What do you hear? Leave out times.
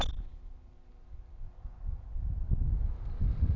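Golf driver swung through and striking a ball off the tee: a swish.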